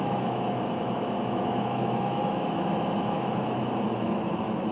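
Car driving at highway speed, heard from inside the cabin: a steady drone of engine and tyre noise with a low hum.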